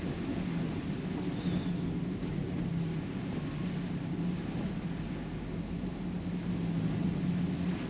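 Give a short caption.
A vehicle driving through rain.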